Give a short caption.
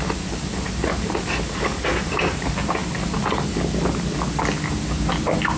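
A person chewing and biting food close to the microphone, with many small irregular mouth clicks.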